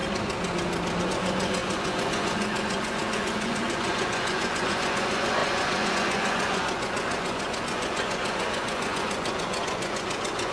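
An engine running steadily, an even mechanical drone with a fast regular beat.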